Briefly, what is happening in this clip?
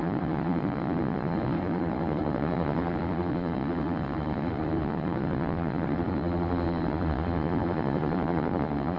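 Firefighting helicopter hovering low over a river, its rotor and engine running loud and steady while it dips a water bucket on a long line to fill it.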